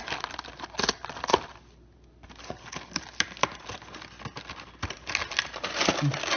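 Cardboard frozen-food carton being torn open along its tear-strip tab: scattered crackling and tearing of the paperboard, with a short pause about one and a half seconds in. Denser crinkling near the end as the plastic-wrapped sandwich is pulled out of the box.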